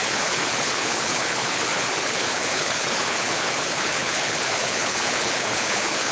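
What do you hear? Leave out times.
Rain falling steadily and heavily, a constant even hiss.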